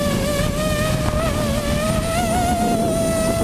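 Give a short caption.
Six Robbe 2216 brushless motors and props of a small hexacopter whining in flight, heard close from the onboard camera.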